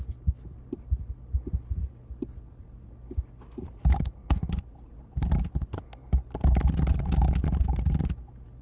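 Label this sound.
keyboard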